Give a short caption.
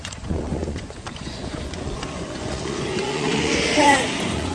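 Wind rumbling on the microphone, with a vehicle passing by.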